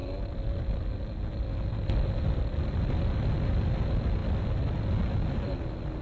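Radio-controlled model airplane engine running at idle, picked up by the camera on the airframe as a steady, heavy rumble with a faint steady whine. A single sharp click about two seconds in.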